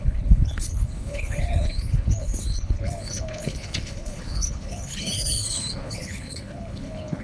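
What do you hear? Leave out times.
Wild birds calling.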